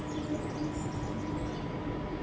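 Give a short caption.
Railway platform ambience: a constant machinery hum with two steady tones, and small birds chirping on and off high above it.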